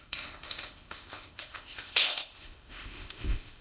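Short clicks and rattles of a cordless drill being handled and a bit fitted into its chuck, with one louder click about two seconds in.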